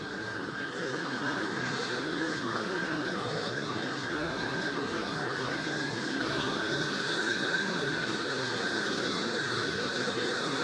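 Oxy-acetylene torch flame burning with a steady, loud hiss as it preheats an aluminium part all over before welding.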